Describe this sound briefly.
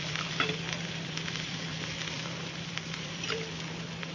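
Food sizzling steadily in a cast-iron frying pan over embers, with several sharp knocks of a metal ladle against a terracotta pot.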